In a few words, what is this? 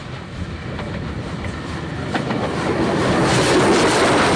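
steam train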